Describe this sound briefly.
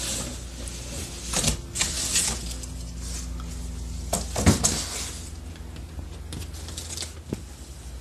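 Packaging being handled: a plastic parts bag crinkling and cardboard box flaps rustling, in several short bouts with a couple of light knocks.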